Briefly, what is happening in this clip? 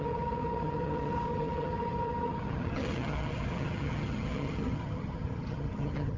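Mitsubishi 1000 Series suspended monorail car standing at the platform with a steady low equipment hum.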